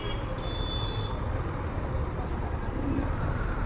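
KTM Duke 390 motorcycle riding slowly in heavy traffic, heard from the rider's camera: a steady low engine and road rumble. A brief thin high-pitched tone sounds about half a second to a second in.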